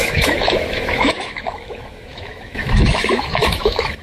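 A hooked barramundi (Asian sea bass) thrashing and splashing at the water's surface as it is reeled in, in two spells: one at the start and another about three seconds in.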